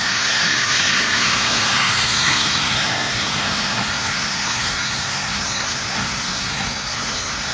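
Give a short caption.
Steady rain pouring down on a wet street and lawns, an even hiss.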